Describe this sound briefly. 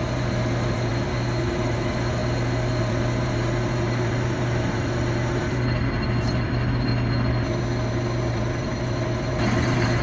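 A 10-inch Logan metal lathe running and turning a 2-inch aluminium bar: a steady motor and drive hum with a high, thin whine as the tool takes passes.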